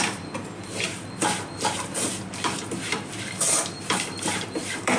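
Metal spatula scraping and knocking against an aluminium kadai while stirring a thick, dry mixture of grated raw mango and coconut, in short irregular strokes.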